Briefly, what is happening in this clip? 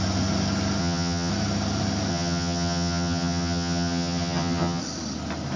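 Heavy diesel engines of a Caterpillar excavator and a stuck Caterpillar crawler running steadily while the excavator works at the bogged machine, with a steady high whine over them.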